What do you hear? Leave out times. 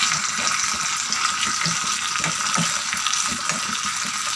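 Oil sizzling steadily in a small steel pan as garlic cloves, cumin, dried red chillies and curry leaves fry for a tempering. A spoon stirs the pan, with occasional light scrapes and clicks against the metal.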